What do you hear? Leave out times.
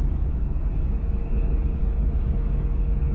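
Steady in-cabin running noise of a 1991 Toyota Land Cruiser Prado LJ78's 2.4-litre turbo diesel cruising at highway speed, with low rumble and road noise.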